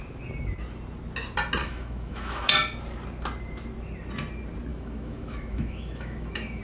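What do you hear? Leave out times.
Dishes and utensils clinking and knocking on a tabletop while food is handled: several scattered clinks.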